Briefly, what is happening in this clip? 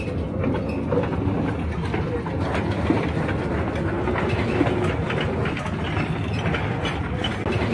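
Repeated sharp metal clanks from the coupling chain and pin of a small mine locomotive and its coal mine cars.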